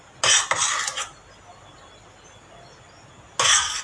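A metal utensil scraping and clinking against a stainless steel pot of caramel syrup in two short bouts, one about half a second in and one near the end.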